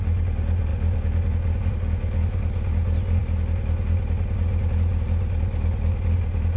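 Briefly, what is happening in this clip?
Kawasaki sports motorcycle engine idling steadily with the clutch lever tied in, run this way to free up clutch plates that have stuck from standing.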